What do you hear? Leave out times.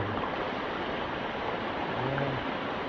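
Stream water flowing out of a cave, with a steady watery rush.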